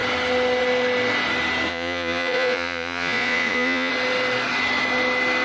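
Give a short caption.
Homemade vacuum cleaner driven by a 775 DC motor and fan inside PVC pipe, switched on with a click.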